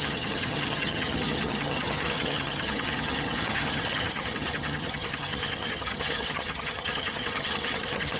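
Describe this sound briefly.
Märklin 4122 toy steam engine running steadily with a quick mechanical clatter, driving an Arnold tinplate blacksmith whose hammer taps the anvil with a light metallic rattle.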